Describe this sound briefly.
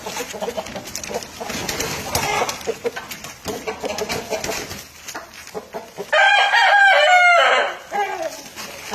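A flock of Black Laced Red Wyandotte chickens clucking steadily.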